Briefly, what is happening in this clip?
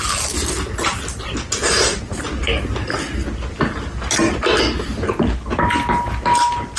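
Two people eating at a table: quiet chewing and crunching, with scattered light clicks of spoons and chopsticks against bowls.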